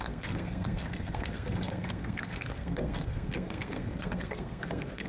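Small waves lapping and splashing at the water's edge: a fast, irregular patter of little splashes over a steady low wind rumble on the microphone.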